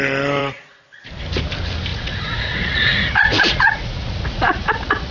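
A black goat gives one loud, yelling bleat, just under a second long. After a short gap, a steady low rumble runs with a scatter of short clicks and brief noises while a white goat works its open mouth at a wooden fence.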